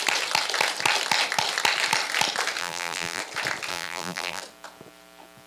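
Audience applauding, the clapping thinning out and dying away about four and a half seconds in.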